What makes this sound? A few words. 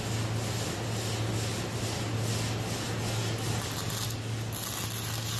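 welding arc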